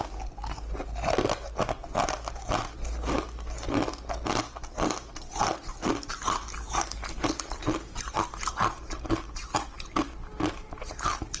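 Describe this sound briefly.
Close-up eating sounds: a person biting and chewing mouthfuls of a crumbly brown food.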